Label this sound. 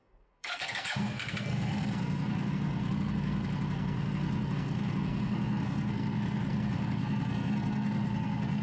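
motorcycle engine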